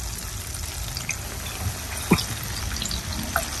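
Breaded chicken feet deep-frying in a pan of hot oil: a steady bubbling hiss with scattered small pops, one sharper pop about halfway through.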